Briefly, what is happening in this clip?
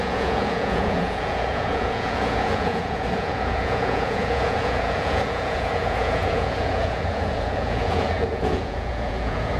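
Vancouver SkyTrain Expo Line train heard from inside the car as it runs along the guideway. Wheels on the rails make a steady running noise, and the linear induction motors give a steady pitched whine above it, with a light clickety-clack of the rail joints.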